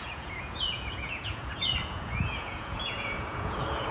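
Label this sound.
insects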